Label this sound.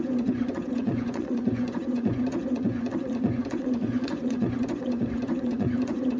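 sewing machine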